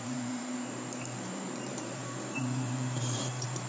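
A few faint computer mouse clicks over a low, steady background hum.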